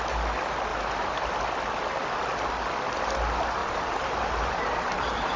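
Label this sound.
outdoor ambience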